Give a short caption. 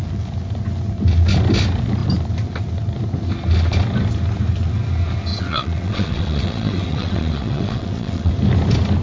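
Steady low rumble of a running vehicle.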